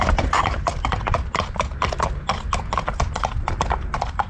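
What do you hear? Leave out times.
Hooves of two horses walking on a tarmac road, clip-clopping steadily in a continuous, uneven patter of strikes.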